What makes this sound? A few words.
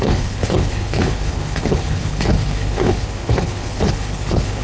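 footsteps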